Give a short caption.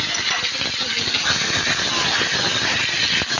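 Sliced onions sizzling in hot oil in a kadai, a loud steady hiss that began the moment they went into the pan.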